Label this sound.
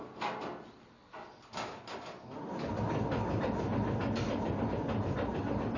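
diesel locomotive engine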